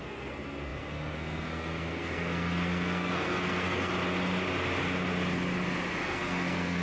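Diesel engine of a large tour coach, an Adiputro Jetbus 3+, running as the bus drives slowly past at close range. The sound grows louder to a peak about four and a half seconds in, then eases a little. A low hum carries a pitch that steps up and down.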